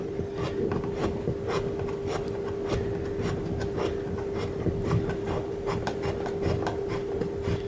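Water inlet hose coupling being screwed by hand onto the threaded inlet fitting of a portable dishwasher: the threads scrape and tick irregularly as it turns. A steady hum runs underneath.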